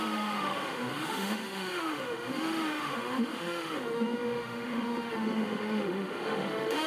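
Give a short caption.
A blender running on frozen bananas to make banana ice cream, worked with a tamper. Its motor pitch sags and recovers over and over as the frozen fruit is pushed down into the blades.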